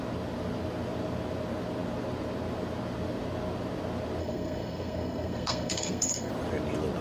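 A quick cluster of small, sharp clicks and taps of hard plastic on a workbench, about five and a half seconds in, over a steady low hum.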